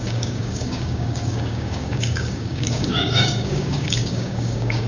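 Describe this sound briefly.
Close chewing and small wet mouth clicks of a person eating a meal, over a steady low hum.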